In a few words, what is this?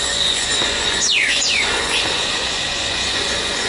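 insects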